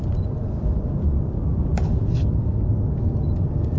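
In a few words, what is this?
rumble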